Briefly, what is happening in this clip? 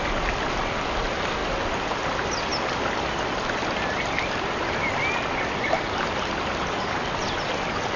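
Mountain river water running steadily, an even rush with no let-up, and a few faint bird chirps above it.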